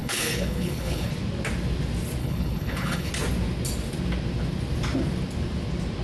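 Jacket fabric rustling and swishing as it is pulled on, with a few short knocks and clicks, the loudest under half a second in, over a steady low hum.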